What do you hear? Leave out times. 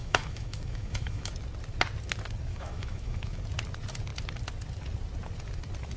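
Wood fire burning in a fireplace: a steady low rumble with scattered crackles and sharper pops.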